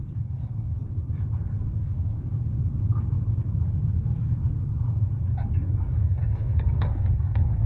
Lithuania, soviet cars museum/ fence
soviet cars museum near Moletai, Lithuania. the atmosphere...hm, the sound of fence through contact mics shows the atmosphere best of all
Molėtų rajono savivaldybė, Utenos apskritis, Lietuva, 26 October 2019, 11:00